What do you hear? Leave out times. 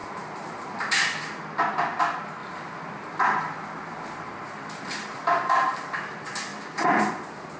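Hooded crow clambering on the rim of a plastic bowl of water: a run of sharp knocks and clatters of plastic against the concrete floor, in small clusters.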